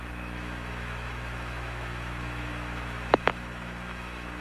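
Steady electrical hum and hiss on the Apollo 11 air-to-ground radio recording with no voice on the link. Two short clicks come a little after three seconds in.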